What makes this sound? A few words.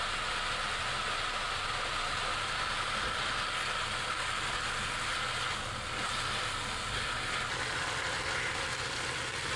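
frying food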